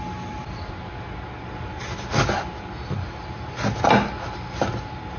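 Knife cutting a lemon into wedges on a wooden cutting board. There are three sharp knocks of the blade on the board in the second half, the middle one the loudest.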